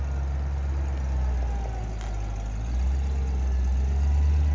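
Engine of a large propane-powered rigging forklift running as it drives, its low hum swelling about three seconds in, with a single sharp click about two seconds in.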